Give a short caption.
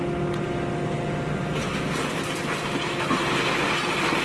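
Heavy machinery running with a steady hum while scrap metal is loaded into a hydraulic scrap press.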